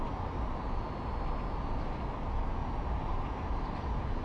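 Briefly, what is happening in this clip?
Car traffic noise at a stop light with an engine idling.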